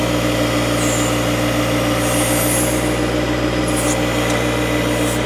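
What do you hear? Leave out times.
Diesel engine of a John Deere sub-compact tractor running steadily while it powers the backhoe, its tone holding level throughout.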